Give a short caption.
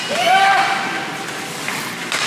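Spectators at an ice hockey game shouting and calling out to the players, many overlapping raised voices. Scattered sharp knocks and thuds from sticks, puck and boards run under the shouting.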